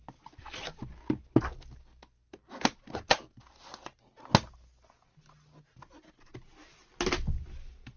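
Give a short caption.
Sealed boxes of trading cards being unwrapped and handled: plastic wrapping tearing and crinkling, with many sharp clicks and knocks as boxes and lids are picked up and set down.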